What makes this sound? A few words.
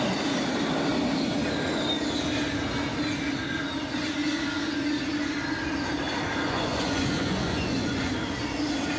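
freight train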